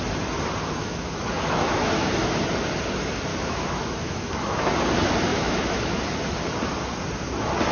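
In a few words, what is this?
rowing machine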